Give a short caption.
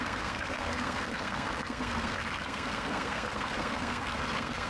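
Shallow stream water pouring over a rock lip and splashing into a foamy pool among stones: a steady rush of running water.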